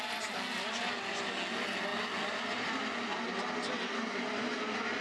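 Speedcars (midget race cars) racing, several engines running together in a steady drone whose pitch wavers as the cars circulate.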